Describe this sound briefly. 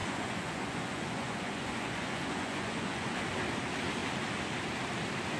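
Rappahannock River in flood, its muddy high water rushing through rapids and over boulders as whitewater: a steady, loud rush of water that holds even throughout.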